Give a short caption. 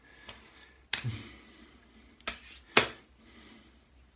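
Hands patting and slapping aftershave onto wet-shaved skin: a few sharp slaps.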